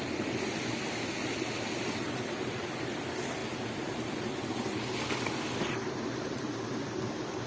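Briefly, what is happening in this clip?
Steady rush of a stream's flowing water.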